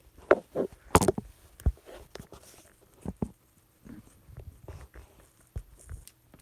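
Dog chewing and licking at a marshmallow Peeps candy close to the microphone: irregular wet smacks and clicks of its mouth.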